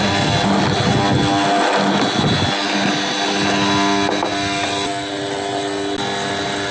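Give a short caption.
An electric power tool running with a steady motor whine, its loudness wavering as it works under changing load.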